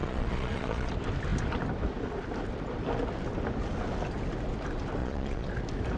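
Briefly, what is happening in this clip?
Steady rush of wind buffeting the microphone over fast-flowing river water below a dam, with a few faint ticks.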